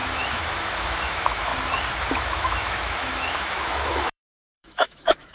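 Steady rush of running water with a few faint high chirps, which cuts off abruptly about three and a half seconds in. Near the end comes a quick series of short pitched notes, about three a second.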